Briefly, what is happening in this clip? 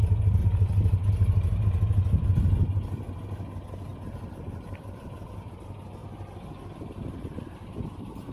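A 1964 MGB roadster's 1.8-litre four-cylinder engine runs at a steady low speed as the car drives slowly past.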